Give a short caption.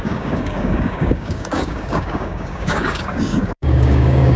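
A heavy truck's diesel engine labours unevenly as the truck churns through deep mud, with wind on the microphone.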